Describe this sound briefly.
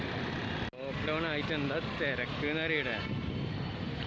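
Someone talking over steady street traffic noise.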